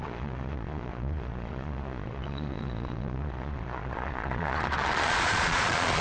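Freight cars of a Union Pacific manifest train rolling past, a loud, steady low rumble of wheels on rail. About four and a half seconds in, a loud rushing hiss rises over it and lasts for nearly two seconds.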